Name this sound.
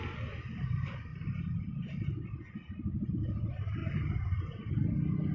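vehicle engine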